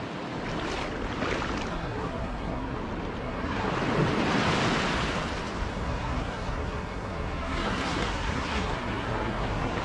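Shallow sea surf washing in over a sandy beach, the wash swelling up three times, with wind noise on the microphone.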